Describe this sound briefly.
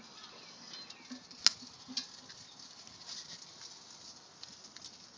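Charcoal briquettes and a wood chunk burning in a smoker's steel firebox, crackling with many faint ticks and pops.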